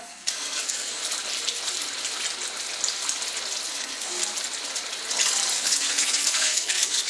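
Masaman curry paste frying in a hot wok, breaking into a loud steady sizzle with fine crackling about half a second in as coconut milk and chicken broth are ladled in; the sizzle grows louder again about five seconds in.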